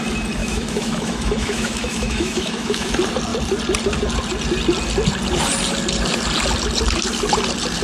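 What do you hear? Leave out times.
Water trickling and lapping close by.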